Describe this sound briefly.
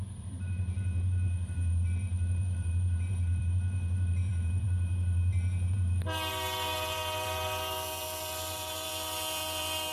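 A freight train of container cars rumbling past.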